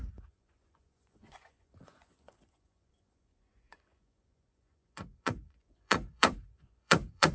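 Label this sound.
hammer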